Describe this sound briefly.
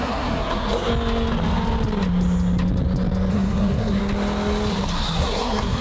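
Twin-turbocharged Lamborghini Huracán STO V10 running on race fuel.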